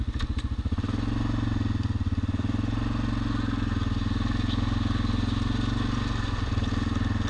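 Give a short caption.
ATV engine running steadily as the quad rolls slowly over a dry creek bed, its tyres crunching on loose gravel and rocks.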